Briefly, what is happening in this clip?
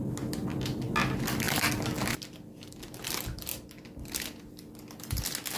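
Plastic and paper retail packaging being handled, crinkled and torn open by hand.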